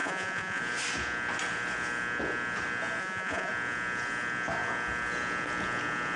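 Steady low electrical buzz with many evenly spaced overtones, with a few faint scattered clicks and taps. The buzz stops near the end.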